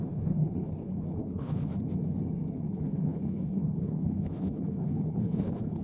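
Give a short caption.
Steady low rumble of a moving passenger train, heard from inside the carriage, with a few short sharp clicks and knocks scattered through it.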